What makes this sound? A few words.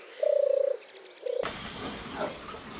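animal call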